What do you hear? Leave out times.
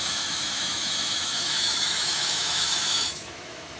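Kitchen faucet with a spray aerator running into a stainless steel sink, the spray hissing over a bunch of green onions as they are rinsed.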